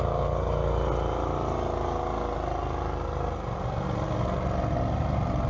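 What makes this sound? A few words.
garden tractor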